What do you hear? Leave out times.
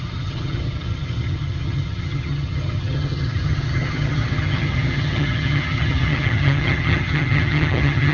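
Bosch dishwasher's pump running with water churning and spraying inside the tub.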